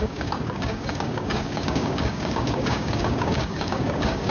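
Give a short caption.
Paper cup forming machine running, its rotary turret of cup moulds indexing with a rapid, even clacking rhythm over a steady mechanical din.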